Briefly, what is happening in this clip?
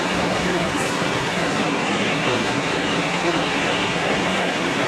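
Steady noise of a train: an even rush with a low hum and a few faint steady tones over it, with no clear arrival, departure or other distinct event.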